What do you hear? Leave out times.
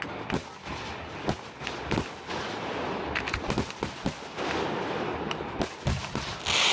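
Fireworks display: aerial shells bursting in a rapid, irregular series of sharp bangs over a continuous wash of noise.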